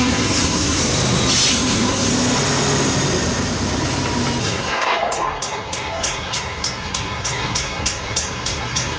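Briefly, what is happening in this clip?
Diesel freight locomotives sounding their air horns at level crossings: several long chord blasts over the steady rumble of the engines and rolling train.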